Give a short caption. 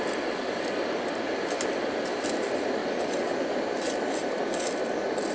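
Steady rush of a portable gas cartridge stove burning under a pot of water, with scattered light metal clicks and taps as steel tongs press spaghetti down against the pot.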